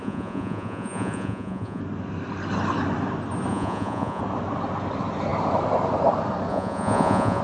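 Road traffic: a steady hiss of passing cars' tyres that swells several times, loudest near the end, as vehicles go by.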